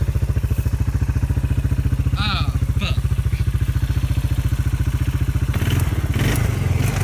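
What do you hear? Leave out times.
Side-by-side UTV engine running with a steady low drone as it drives a rough woods trail.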